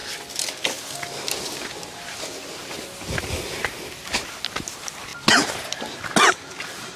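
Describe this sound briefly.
A person coughing close by.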